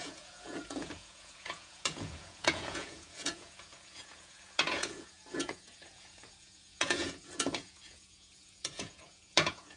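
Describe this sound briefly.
Sweet potato chunks frying in oil in a wok.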